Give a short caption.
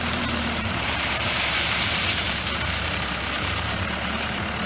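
Diesel engine of heavy construction equipment running steadily, its pitch shifting a few times.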